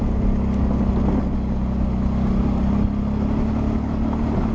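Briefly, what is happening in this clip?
Suzuki V-Strom 650's V-twin engine running steadily at moderate revs while the bike rides a gravel track, its pitch drifting gently up and down with the throttle, over a steady rush of wind and tyre noise.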